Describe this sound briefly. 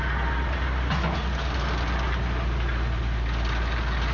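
Lorain cable shovel working.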